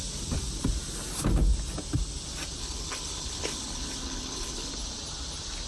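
A Chevy Trax's front passenger seatback is folded forward flat. There are a few light clicks and knocks, then one loud thud about one and a half seconds in as it lands, and a smaller knock just after.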